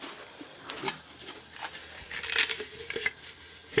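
Metal parts of a Stirling engine being handled: scattered clinks and light knocks of the steel cylinder pieces, a scrape a little past halfway, and a sharper knock with a short metallic ring near the end.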